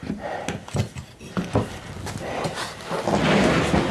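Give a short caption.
Pelican Storm Series hard plastic case being opened: a string of sharp clicks and knocks as its latches are released.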